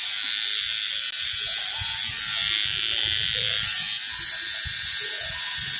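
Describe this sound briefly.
Electric hair clippers buzzing steadily as they trim the sideburns and front hairline.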